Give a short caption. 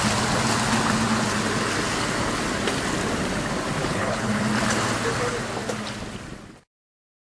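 A boat's engine runs under a steady rush of wind and water.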